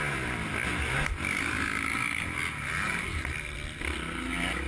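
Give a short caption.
Motocross bike engine heard close up from an onboard GoPro, its revs rising and falling again and again as the bike accelerates, shifts and slows around a dirt track.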